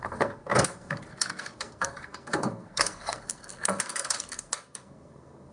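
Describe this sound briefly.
Sheet-metal clatter and knocks as a power supply unit on its metal mounting plate is worked loose and lifted out of a metal network-switch chassis.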